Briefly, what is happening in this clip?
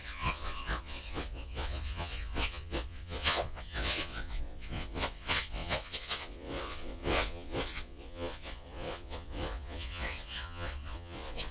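Ice coated in matcha green tea being bitten and chewed close to a clip-on microphone: many sharp crunches in quick, irregular succession.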